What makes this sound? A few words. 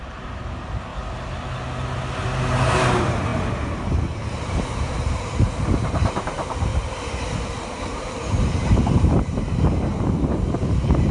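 freight train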